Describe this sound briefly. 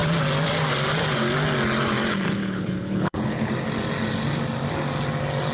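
Racing hydroplanes' engines running at full speed as the boats race past, a loud continuous engine drone.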